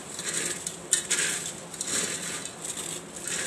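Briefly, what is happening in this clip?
Crisp fried sev (gram-flour noodles) crackling and crunching as a hand crumbles it in a metal bowl: a dense run of small snaps and rustles, with pieces pattering against the metal.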